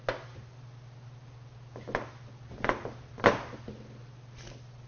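About five sharp taps and clatters, the loudest about three and a half seconds in, from a plastic candy mold and utensils being handled on a stainless steel worktop, over a steady low hum.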